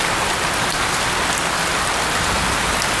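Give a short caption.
Steady rainfall, an even hiss of many drops that keeps the same level throughout.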